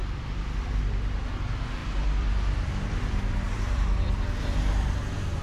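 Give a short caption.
A steady low engine rumble from motor traffic, holding the same pitch throughout.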